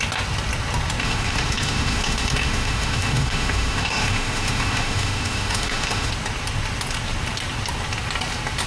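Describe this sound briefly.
Burning wood or charcoal fire crackling.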